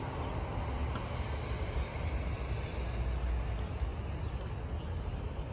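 Wind buffeting the microphone in a steady low rumble, over a soft, even outdoor hiss.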